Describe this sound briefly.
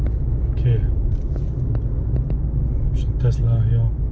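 Steady low engine and road rumble inside a car's cabin while driving at around 40–50 km/h, with scattered brief clicks over it.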